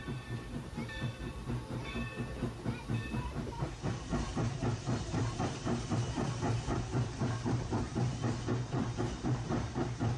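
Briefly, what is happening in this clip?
Steam locomotive No. 3025 working.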